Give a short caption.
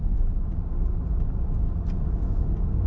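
Car engine and road noise heard from inside the cabin.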